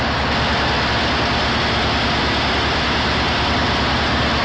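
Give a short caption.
Heavy marine diesel engine running loud and steady, a deep even drone with no change in pitch.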